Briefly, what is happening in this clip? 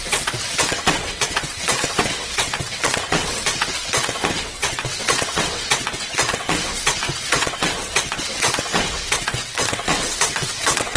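Pinning machine running: a rapid, irregular clatter of clicks over a steady low hum.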